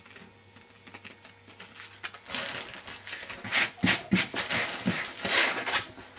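Close rustling and crinkling with a few soft knocks, in a dense flurry from about two and a half seconds in to about six seconds in.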